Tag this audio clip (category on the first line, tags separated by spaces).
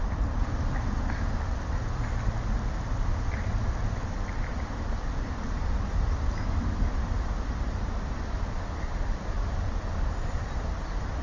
Soundscapes > Nature
nature field-recording natural-soundscape alice-holt-forest raspberry-pi soundscape phenological-recording meadow